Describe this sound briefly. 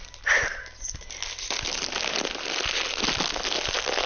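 Crinkling and rustling of a small crisp packet being handled and pulled open at the top, a dense crackling that carries on throughout.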